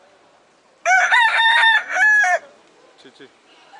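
A rooster crowing once, a loud drawn-out cock-a-doodle-doo of about a second and a half that starts about a second in.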